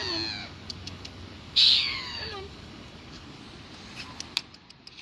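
Gulls calling: two drawn-out calls that fall in pitch, the second, about two seconds in, louder than the first. A single sharp click follows later.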